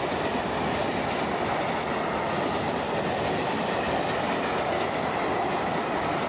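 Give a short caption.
A freight train of tank wagons hauled by an electric locomotive passes close by with a steady rumble and clatter of wheels on the rails.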